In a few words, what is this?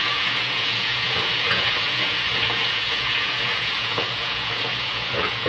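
sizzling plate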